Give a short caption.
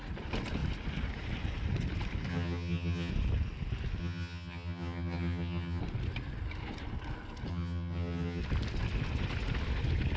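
Mountain bike riding fast down a dirt trail: tyres rolling over dirt and roots, with the bike's chain and frame rattling and knocking over the bumps, and wind rushing over the camera microphone.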